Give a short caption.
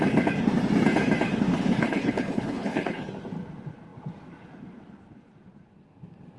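A Frecciabianca passenger train passes close by.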